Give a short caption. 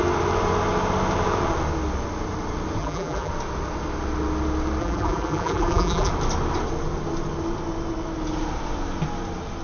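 Interior sound of a Dennis Trident double-decker bus with a Plaxton President body on the move: the engine and drivetrain run with a low hum, and their pitch rises and falls several times as the bus pulls away, accelerates and slows.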